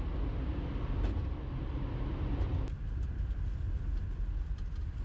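Car driving, with a steady low rumble of road and engine noise heard inside the cabin. About two and a half seconds in, the higher part of the rumble drops away and a lower rumble goes on.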